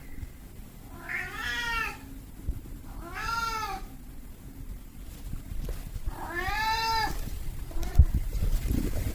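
Ragdoll cat meowing three times, each meow rising and then falling in pitch, demanding food. Near the end come two short low thumps.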